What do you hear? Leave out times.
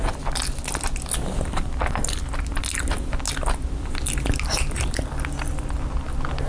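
A person chewing and biting food with many small wet, crackly mouth clicks, eating fried rice and mutton by hand.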